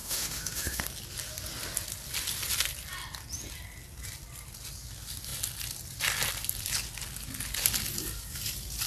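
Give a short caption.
Dry fallen leaves crackling and rustling as monkeys move and forage in the leaf litter.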